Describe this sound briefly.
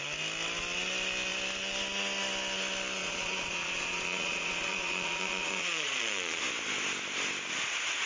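Mitsubishi TB26 brush cutter's 26 cc two-stroke engine idling.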